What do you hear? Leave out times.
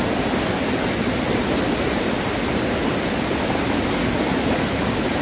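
Mountain stream in spate after heavy typhoon rain, white water rushing loudly and steadily over rocks.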